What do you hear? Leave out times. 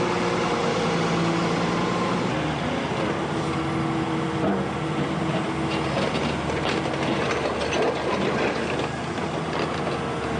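Volvo C-series crawler excavator running on its diesel engine while it manoeuvres on its tracks, a steady engine hum with track and hydraulic clatter.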